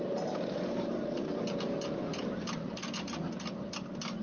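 Short metallic clicks, several a second, starting about one and a half seconds in, from a wrench tightening nuts on a motorcycle seat-frame bracket, over a steady mechanical hum.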